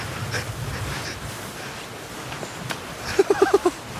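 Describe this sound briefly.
Human voices.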